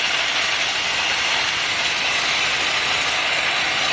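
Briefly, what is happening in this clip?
Belt grinder running, its abrasive belt sanding a knife handle pressed against it to shape it: a steady grinding hiss over the machine's motor.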